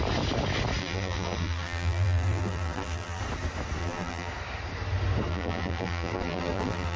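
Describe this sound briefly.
Amtrak Superliner bilevel passenger cars rolling past.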